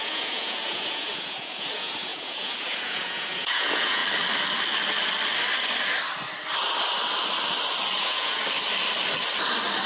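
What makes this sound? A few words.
chainsaw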